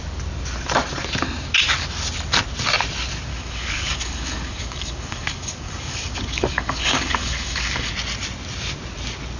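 Sticker sheets and planner pages being handled: faint paper rustling with scattered light taps and crinkles, the sharpest about one and a half seconds in.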